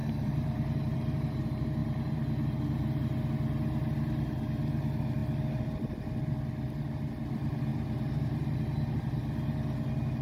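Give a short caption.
Diesel engine of a heavy work truck running steadily at constant speed, with a couple of faint knocks.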